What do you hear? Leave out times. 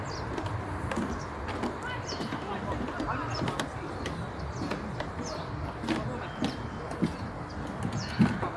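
Lakeside outdoor ambience: a steady low background with scattered faint, short bird chirps and a few small knocks.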